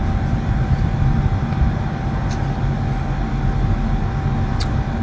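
Steady low hum with a thin unchanging tone above it, and a couple of faint clicks about two and a half and five seconds in.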